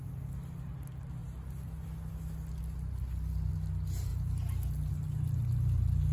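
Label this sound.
wind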